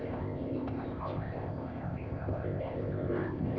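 People's chatter: voices talking steadily around the microphone, with no single clear speaker.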